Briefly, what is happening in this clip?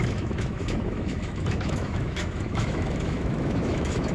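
Steady rumble of a moving vehicle heard from on board: engine and road noise, with scattered clicks and knocks throughout.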